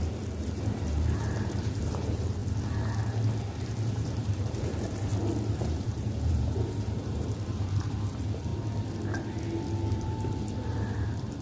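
Thick tamarind gravy boiling in a clay pot, with faint bubbling and soft pops over a low steady hum.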